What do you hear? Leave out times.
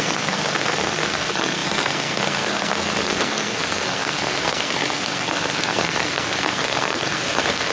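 Steady rain falling, a continuous hiss thick with small drop hits.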